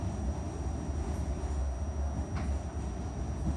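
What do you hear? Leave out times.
Inside an R68A subway car running on the rails: a steady, loud rumble of wheels and car body.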